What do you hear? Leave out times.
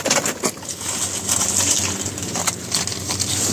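Dry firewood being handled: sticks and twigs rustling, cracking and clattering as branches are pulled from a woodpile, with footsteps crunching over ground littered with dry twigs and leaves. The clicks and crackles come irregularly throughout.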